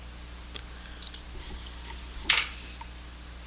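A few faint computer mouse clicks, scattered, the loudest about two seconds in, over a low steady hum.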